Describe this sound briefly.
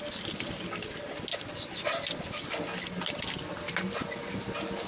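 Scattered light clicks and taps of a plastic extension outlet strip and a small screwdriver being handled and the strip turned over on a wooden tabletop.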